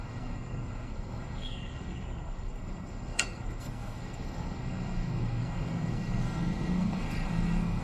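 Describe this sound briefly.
A steady low rumble.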